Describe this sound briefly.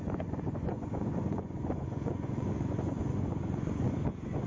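Bajaj Pulsar NS200's single-cylinder engine running steadily as the bike is ridden, with heavy rumbling road and wind noise.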